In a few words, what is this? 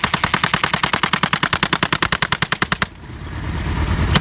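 machine gun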